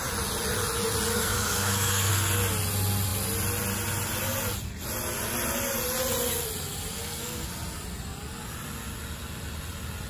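Dominator toy quadcopter's small electric motors and propellers buzzing as it takes off and flies, the pitch wavering up and down with the throttle. The buzz gets quieter about six and a half seconds in.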